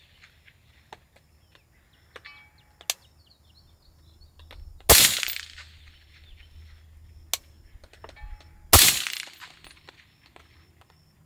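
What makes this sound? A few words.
rifle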